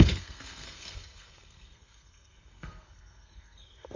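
Leaves and branches brushing and knocking against a handheld phone, with one sharp knock just after the start, then a few soft rustles or steps.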